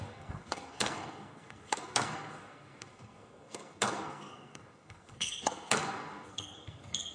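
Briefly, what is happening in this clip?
Squash rally.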